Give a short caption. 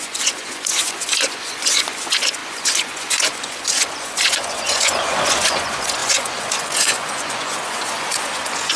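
T-handled hand auger being twisted into a mossy log.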